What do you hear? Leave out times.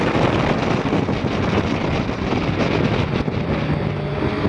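2006 Triumph Daytona 675's three-cylinder engine under hard acceleration. Its pitch climbs several times and drops back in between.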